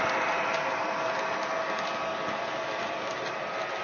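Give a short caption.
Model train horn from an MTH O-gauge GE Evolution Hybrid diesel locomotive's onboard sound system.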